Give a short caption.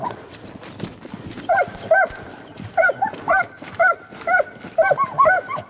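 Eight-month-old scent hound pups giving tongue on a wild boar trail: strings of quick, high-pitched yelps in bursts, with short pauses between, the sign that they have the scent. Footsteps crackle through brush and mud between the yelps.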